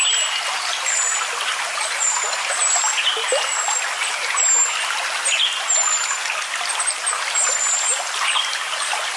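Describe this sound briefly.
A stream trickling steadily.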